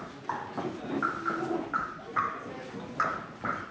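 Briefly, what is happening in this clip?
Footsteps of a roomful of salsa dancers on a wooden floor.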